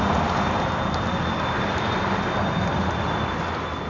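Low, steady rumble of a motor vehicle, slowly fading.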